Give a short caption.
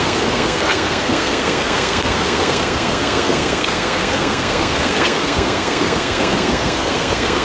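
River water running high, a steady rushing flow, with a few faint brief ticks scattered through it.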